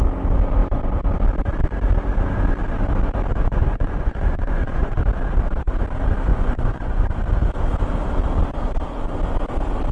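Honda ADV 150 scooter riding along, with its single-cylinder engine droning steadily under loud wind and road noise.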